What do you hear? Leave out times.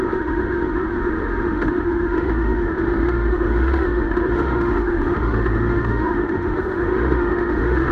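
Motorcycle engines idling steadily.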